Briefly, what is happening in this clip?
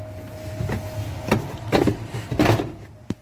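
Plastic cover of a semi-automatic twin-tub washing machine being worked loose and pulled off by hand: a string of separate plastic knocks and clicks with handling and scraping between them.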